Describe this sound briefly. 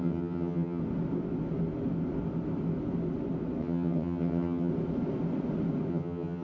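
Matterhorn Gotthard Bahn rack-railway train running on its cog-rail line, heard from on board as a loud, steady mechanical drone with a constant low hum.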